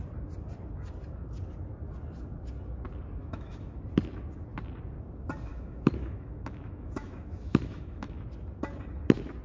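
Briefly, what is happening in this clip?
A ball being hit against a wall again and again in a steady rally.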